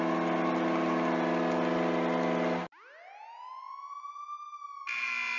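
Custom hockey goal horn blaring a steady low multi-note chord, cut off about two and a half seconds in, followed by a siren winding up in pitch and holding. Near the end a short burst of the horn chord with a noisy hiss cuts in.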